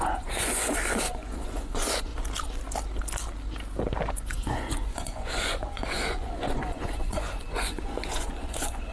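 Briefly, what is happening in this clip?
A person chewing and biting mouthfuls of rice and braised meat close to the microphone: a run of short, wet mouth clicks and smacks.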